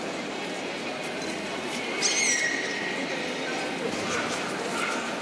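Steady hubbub of many voices in a large hall, with a single high-pitched dog yelp about halfway through.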